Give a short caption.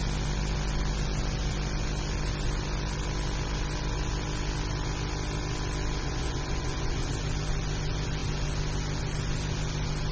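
A steady low hum under a constant hiss, unchanging throughout.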